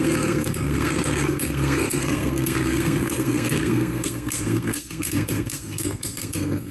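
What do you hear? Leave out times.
Two Beyblade Burst spinning tops in a plastic stadium.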